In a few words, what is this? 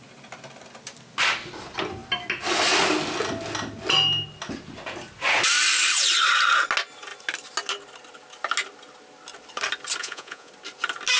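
miter saw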